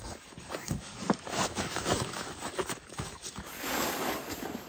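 Nylon compression stuff sack being handled: short clicks and scrapes as its straps are worked loose, then a steadier fabric rustle, about three and a half seconds in, as the sleeping bag is pulled out of it.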